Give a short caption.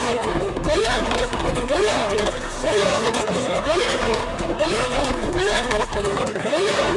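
Straight-piped McLaren's twin-turbo V8 revved hard again and again through a custom exhaust, with rapid crackling and popping between the revs.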